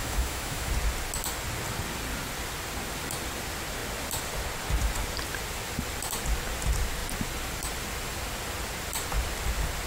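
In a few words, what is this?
computer mouse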